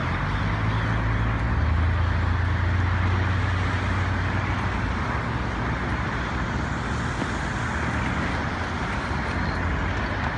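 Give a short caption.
Road traffic: cars and heavier vehicles passing on a city road.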